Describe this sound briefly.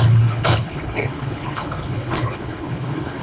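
Close-up eating sounds of instant noodles in soup: slurping noodles off a plastic spoon and wet chewing, in irregular bursts with small mouth clicks.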